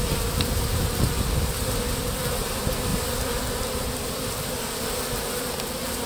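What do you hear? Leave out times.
Swarm of honeybees buzzing steadily as they crowd and fly around a hive entrance hole.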